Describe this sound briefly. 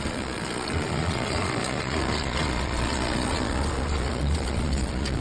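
City street ambience while walking.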